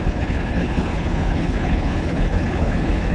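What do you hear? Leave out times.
Diesel engine of a parked log-hauling semi-truck idling steadily.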